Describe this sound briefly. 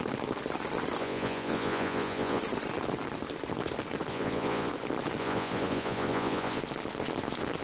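Heavy rain falling steadily on surfaces.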